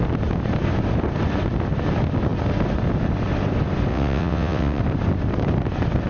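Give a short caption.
Steady wind rushing over the action camera's microphone on a moving Honda Forza 350 scooter, with the scooter's engine and tyre noise underneath.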